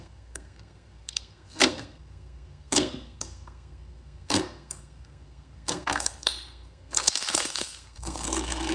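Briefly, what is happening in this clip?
Slime being squeezed and pressed by fingers.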